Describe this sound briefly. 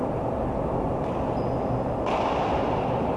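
Indoor badminton play.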